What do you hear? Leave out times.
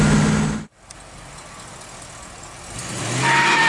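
1968 Dodge Dart GTS's 340 V8 cruising with a steady drone heard inside the cabin. After a cut, the same car is heard accelerating hard, its pitch rising and breaking several times as the automatic shifts up firmly.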